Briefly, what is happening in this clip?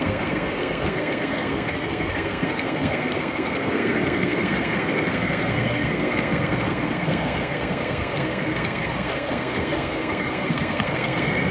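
G-scale battery-powered model diesel locomotives running in multiple unit with a grain train: steady diesel engine sound from their Phoenix P8 sound systems, turned down low, mixed with the running noise of wheels and motors on the track and faint clicks.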